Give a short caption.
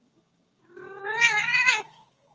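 Domestic cats caterwauling during a mating encounter.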